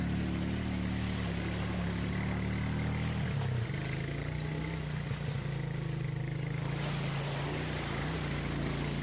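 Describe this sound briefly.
Honda 350 quad's single-cylinder four-stroke engine running and revving while ploughing through a deep mud puddle, its engine note rising and falling as the throttle is worked.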